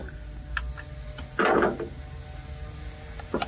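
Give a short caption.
Short metallic clicks and clanks as the wire bail clamp is snapped off a brake master cylinder's stamped-steel reservoir lid and the lid is lifted off.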